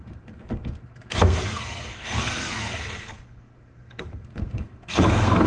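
Cordless DeWalt power tool spinning a socket on the top nut of a removed rear shock absorber, in three bursts, the motor's pitch rising and falling each time, with a few clicks between bursts.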